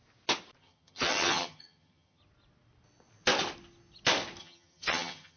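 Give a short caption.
Plastic blades of a Galaxy box fan being struck through the grille with a long pole.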